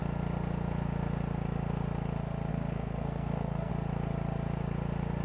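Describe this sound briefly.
Riding lawn mower's 15.5 hp Briggs & Stratton engine running steadily.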